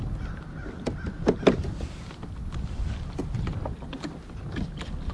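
Scattered light knocks and clicks on a plastic fishing kayak, over a low rumble of wind on the microphone.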